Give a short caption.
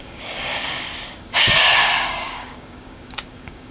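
A person breathes in.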